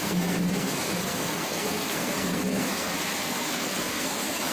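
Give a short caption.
Soaking rain falling steadily on trees, lawn and pavement, an even hiss throughout.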